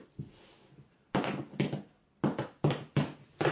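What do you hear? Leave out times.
Hockey pucks being shot with a stick.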